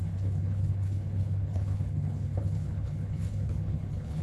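Sauce-coated soba noodles being tossed by hand and spatula in a stainless steel bowl, with soft wet squelches and scrapes, over a steady low hum.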